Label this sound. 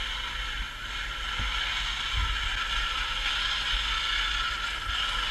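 RC truck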